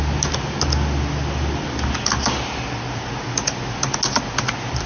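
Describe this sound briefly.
Typing on a computer keyboard: irregular key clicks in short runs with pauses between them.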